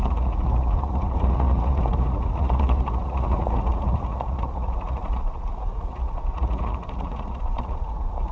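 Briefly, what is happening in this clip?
Small cart driving steadily along a gravel road: a continuous running noise with tyre rumble over the gravel.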